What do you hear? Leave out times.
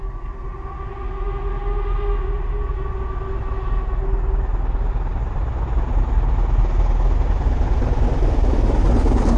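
Two LMS Stanier Class 5 4-6-0 steam locomotives, running double-headed on a passenger train, pass at speed.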